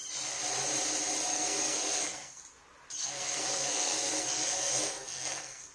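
Industrial sewing machine stitching a zip onto a fabric bag in two runs of about two seconds each, each starting suddenly and winding down as the machine stops.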